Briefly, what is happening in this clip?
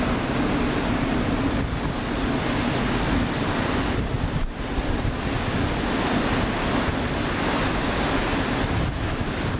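Wind buffeting the microphone over the rush of sea water from a cruise ship under way, with a low steady hum underneath.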